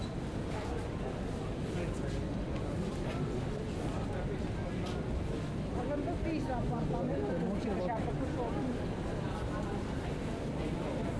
Piata Uniri - Subway to Piata Romana